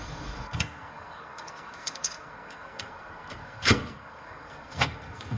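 A few faint metallic clicks and light taps, spaced irregularly, the loudest about four seconds in: the cylinder of a Voskhod two-stroke motorcycle engine being eased down over the piston while a screwdriver presses the piston rings into their grooves.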